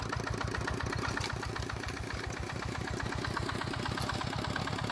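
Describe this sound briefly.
Single-cylinder diesel engine of a Dongfeng walking hand tractor running steadily, with a fast, even chug of firing pulses.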